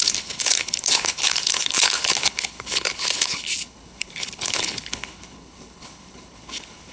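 Foil trading-card pack wrapper being torn open and crinkled: a dense run of crackling for about three and a half seconds, one more crinkle about four and a half seconds in, then only faint handling.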